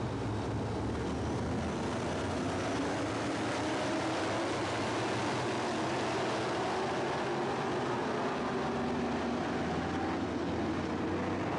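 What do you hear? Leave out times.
Several dirt late model race cars' V8 engines running hard together on a dirt oval, the engine notes rising and falling as the cars race past.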